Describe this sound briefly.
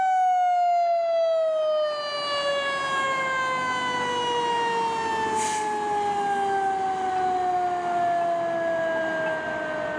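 Fire engine siren.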